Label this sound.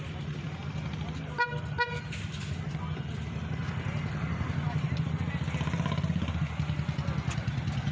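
vehicle engine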